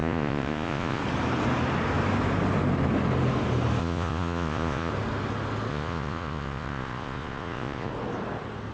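Twin jet engines of an Airbus A320-family airliner running at low taxi power as it turns on the runway: a steady rushing noise with a low hum underneath, loudest about two and a half seconds in and then slowly fading.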